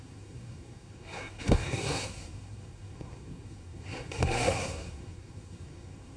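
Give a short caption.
Cotton embroidery thread pulled through 11-count cross-stitch fabric with a needle.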